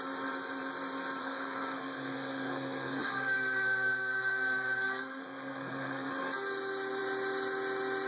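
Spindle of a Tormach 770 head turning a 3/16-inch three-flute carbide endmill at about 8,000 RPM, side-milling 2024-T351 aluminium: a steady whistling cutting tone. Its pitch pattern shifts every second or two as the hand-jogged width of cut changes.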